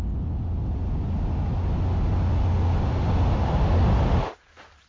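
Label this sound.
rumble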